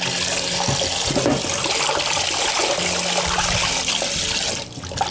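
Tap water pouring into a stainless steel bowl in a sink and splashing over a raw pig stomach as hands knead it, rinsing out the salt. The flow stops near the end.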